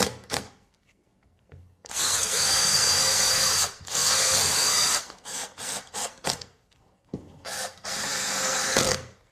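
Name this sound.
cordless drill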